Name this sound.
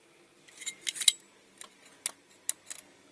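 electric drill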